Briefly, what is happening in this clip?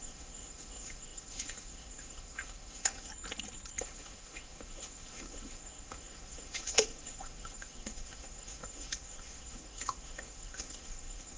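Crickets and other night insects singing in a steady high-pitched drone, with a fainter insect pulsing evenly at a lower pitch.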